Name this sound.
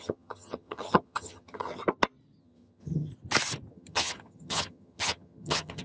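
whetstone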